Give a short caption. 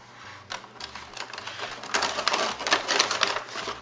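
A Mylar bag crinkling as crisp freeze-dried French toast slices are handled and slid into it, with scattered light clicks and taps.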